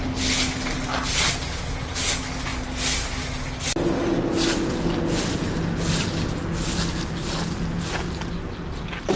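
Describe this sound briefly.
Baby monkey sucking at a milk bottle.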